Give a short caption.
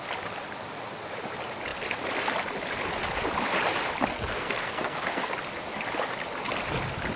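Shallow stream water running and splashing over a flat rock bed.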